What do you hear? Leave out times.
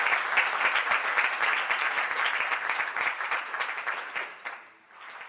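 Audience applauding steadily.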